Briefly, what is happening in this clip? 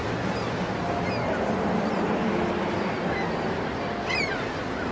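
Steady sound of wind and choppy water.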